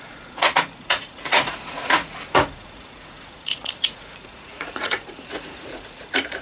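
Metal hand tools clinking and clicking as they are sorted through and picked up, about a dozen short sharp clinks with gaps between, while the next size up is looked for.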